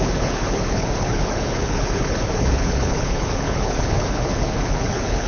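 City street ambience: a steady, even rushing noise with no distinct events.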